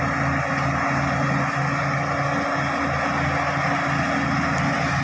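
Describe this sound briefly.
Crawler bulldozer's diesel engine running steadily as the dozer pushes a load of soil, slowly growing louder as it comes closer.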